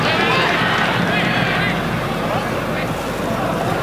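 Steady football-stadium crowd noise with voices over it that rise and fall, busiest in the first half.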